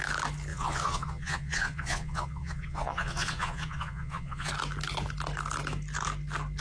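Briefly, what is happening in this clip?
Dogs chewing crunchy treats: a quick, uneven run of crisp crunches over a faint steady low hum.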